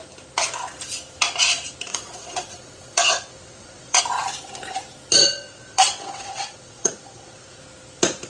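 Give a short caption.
A metal spoon scraping condensed milk out of a tin can and knocking against the can and a ceramic bowl: irregular clinks and scrapes, about a dozen in all.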